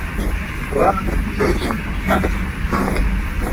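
Indistinct voices of people nearby, in short snatches, over a steady low hum.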